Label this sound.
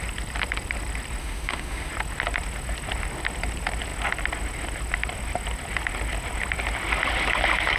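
fishing lure retrieve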